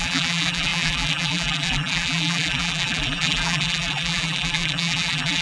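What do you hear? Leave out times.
Microlight trike's rear-mounted engine and pusher propeller running steadily in cruising flight, with the rush of air over a camera mounted out on the wing strut.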